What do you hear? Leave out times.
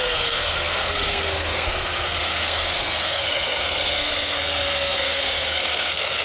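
Traxxas Stampede 4x4 RC truck's 4000kv brushless motor and drivetrain running flat out on their own with the wheels spinning free: a loud, steady whine and gear noise.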